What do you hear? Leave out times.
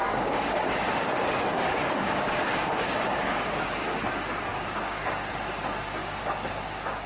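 Steam locomotive hissing steam.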